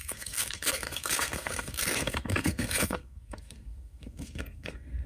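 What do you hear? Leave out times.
Trading-card pack wrapper being torn open and crinkled as the cards are pulled out.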